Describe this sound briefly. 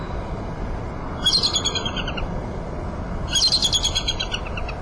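Bald eagle giving repeated high, chittering calls.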